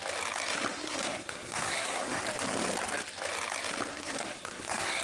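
Inline skates rolling over a paved quay: a steady rolling noise with sharp clicks here and there.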